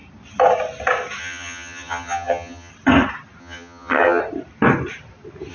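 A spoon stirring and knocking against a plastic cup: about five sharp clinks and clatters, the loudest a little past the middle.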